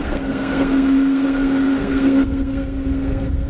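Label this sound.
jet engine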